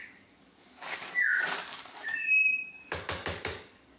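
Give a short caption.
A spoon knocks and taps against a glass baking dish while whipped topping is spread, in two short clusters. Between the clusters a pet bird gives a few short whistles and chirps.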